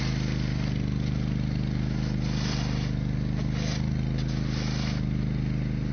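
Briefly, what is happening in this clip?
Small amphibious ATV engine running steadily as the machine drives through the water.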